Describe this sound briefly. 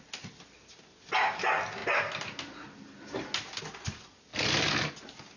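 Pug barking in short separate bursts.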